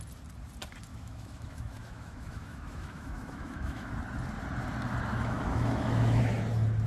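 A car driving past on the street: its tyre and engine noise builds over several seconds, is loudest late on, then fades.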